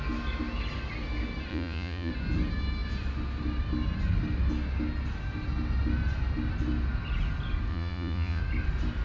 蘇澳鎮港邊里, Yilan County - Small village
In the square, Funeral, Hot weather, Traffic Sound, Birdsong sound, Small village, Garbage Truck
Yilan County, Taiwan, 28 July 2014